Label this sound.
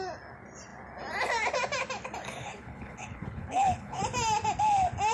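toddler laughter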